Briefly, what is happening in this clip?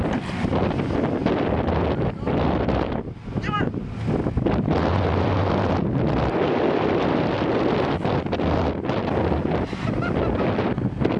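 Wind buffeting the microphone over the engines of a small Ford Festiva and a stuck SUV running and revving as the car strains on a tow strap to pull the SUV out of deep snow.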